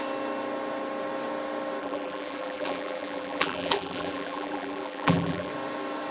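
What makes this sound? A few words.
test rig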